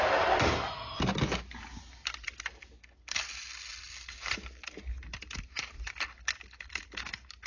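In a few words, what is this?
toy cars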